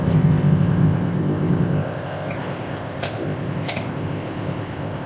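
Crockery clinking three times against a stainless steel sink as a mug, bowl and spoon are washed by hand, over a steady low machine hum that drops a little about two seconds in.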